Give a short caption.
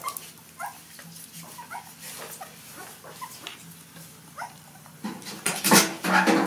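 Nursing puppies squeaking and whimpering in many short, high chirps.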